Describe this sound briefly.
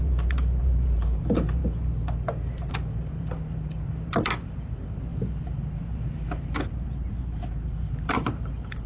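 Irregular small clicks and taps of a plastic transducer mount and its screws being handled and hand-threaded into a kayak hull.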